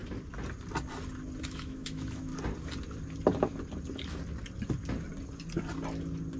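Knife tapping and scraping as seafood is cut up by hand, a scattering of sharp knocks, over a steady low drone.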